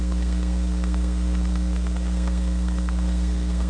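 Steady electrical mains hum, a low buzz with a stack of overtones, with a few faint, irregular light ticks over it.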